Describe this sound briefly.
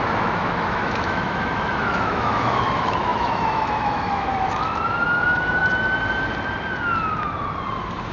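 An emergency vehicle siren wailing in slow rising and falling sweeps over steady city street traffic noise.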